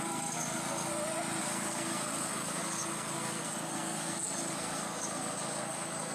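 Riding lawn mower's small engine running steadily at speed, growing slowly fainter as it drives away.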